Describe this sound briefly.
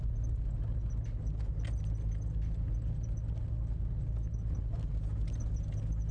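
Car engine and road noise heard from inside the cabin while driving up a dirt road. There is a steady low drone throughout, with scattered light clicks and rattles from the car bouncing on the unpaved surface.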